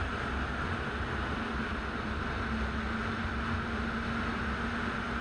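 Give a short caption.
BMW S1000RR inline-four engine running at speed on a race track under heavy wind rush on the microphone, its pitch drifting up and down a little with the throttle.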